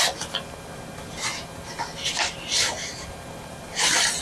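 Pencil drawing on a sheet of paper: a few short, scratchy strokes, with the sheet rustling as it is lifted near the end.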